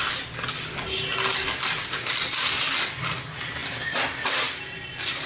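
Plastic noodle packet crinkling and crackling in irregular clicks as it is tipped over a pot of water, with a couple of louder clicks about four seconds in.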